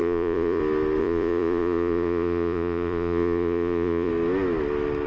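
Suzuki Raider 150 FI single-cylinder four-stroke engine held at high, steady revs at speed, near what the rider calls the bike's top speed, with wind rush. The pitch wobbles briefly near the end, then the engine note drops away as the throttle eases.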